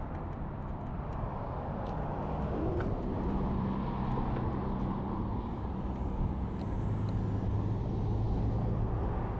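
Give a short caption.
Steady wind and road noise from riding an Apollo Phantom V2 electric scooter, with car traffic on the road alongside.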